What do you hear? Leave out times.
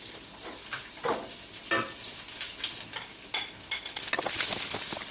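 Chopped fennel sizzling in a hot wok as it is sautéed.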